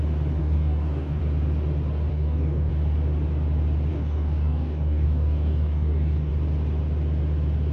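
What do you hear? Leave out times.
Steady low hum of diesel engines running at idle on the standing trains, with no pulses or sudden sounds.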